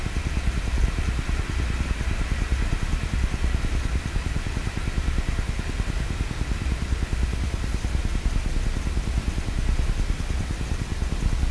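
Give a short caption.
Steady low rumble with a faint even hiss above it: background room or equipment hum, with no distinct event.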